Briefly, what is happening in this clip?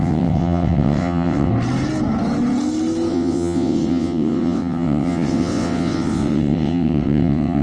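Drift cars' engines revving hard and falling back over and over as the cars slide sideways, with tyre squeal under them. The engine note swoops up and down the whole time.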